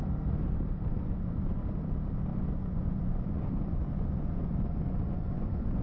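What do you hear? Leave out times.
Kawasaki Versys 650 parallel-twin engine running at a steady highway cruise, heard under heavy wind and road rush.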